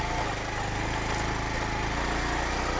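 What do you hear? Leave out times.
Motorcycle engine running steadily while the bike is ridden over a rough, stony dirt track, heard from on board the bike.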